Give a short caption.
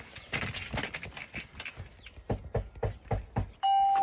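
Knocking on a house's front door, a run of sharp raps.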